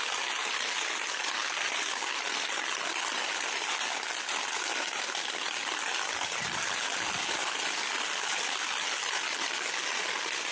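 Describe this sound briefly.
Floodwater rushing, a steady, unbroken gushing of water.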